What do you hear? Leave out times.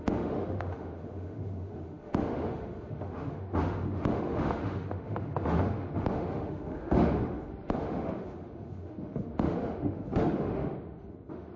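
Diwali firecrackers going off.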